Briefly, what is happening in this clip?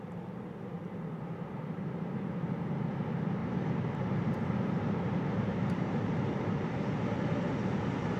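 Electric freight train, BB 36333 locomotive hauling Shimmns tarpaulin-covered wagons, running past on the rails.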